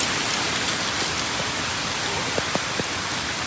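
Steady rushing of water from a nearby waterfall, an even hiss with a few faint clicks a little past the middle.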